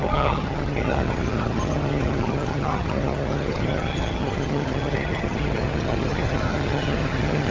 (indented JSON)
{
  "title": "Allees Khalifa Ababacar Sy, Dakar, Senegal - jet d’eau sicap",
  "date": "2020-02-22 12:31:00",
  "description": "The roundabout “jet d’eau sicap” and its surrounding buildings is part of a urbanisation projects from the end of 1950’s.\nSicap is part of the name of a number of districts in Dakar that were planned and built by the Société immobilière du Cap-Vert (SICAP).",
  "latitude": "14.71",
  "longitude": "-17.46",
  "altitude": "27",
  "timezone": "Africa/Dakar"
}